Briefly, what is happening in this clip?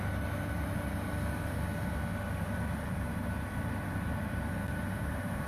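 Diesel engine and snowblower of a Volvo wheel loader running steadily under load as it blows snow into a dump truck, with the truck's engine alongside.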